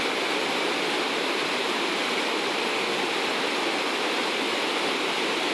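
Floodwater of the Saale pouring over a weir and churning in the white water below it: a steady, loud rushing with no breaks.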